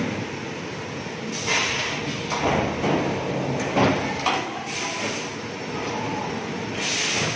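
Large slide-way high-frequency (RF) plastic welding machine working: a steady hum with several short hissing, clattering bursts and a couple of sharp knocks as its press and sliding tables move.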